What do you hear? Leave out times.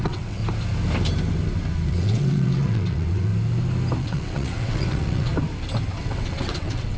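Rock crawler buggy's engine running at low revs while crawling over rock.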